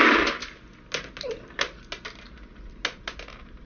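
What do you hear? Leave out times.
Dried beans rattling and clattering inside a homemade cardboard box as it is shaken and tipped, beans spilling out, with the little bell from a cat's collar jingling.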